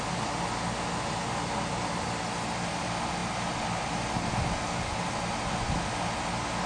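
Garden fountain running, water splashing in a steady rush with a faint low hum underneath, and two soft bumps later on.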